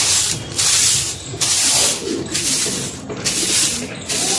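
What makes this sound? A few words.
broom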